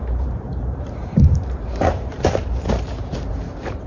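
A few irregular knocks and crunches over a steady low rumble. The loudest is a low thump about one and a half seconds in, followed by weaker knocks.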